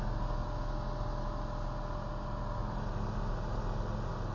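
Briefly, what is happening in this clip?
Light single-engine propeller aircraft's engine and propeller running at full climb power, heard from inside the cockpit as a steady, unbroken drone with a low hum.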